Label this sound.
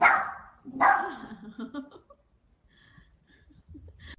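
dog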